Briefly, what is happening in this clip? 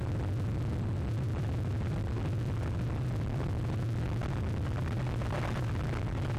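Wind buffeting the outdoor microphone of a webcam during a rainstorm: a steady, loud low rumble with no breaks.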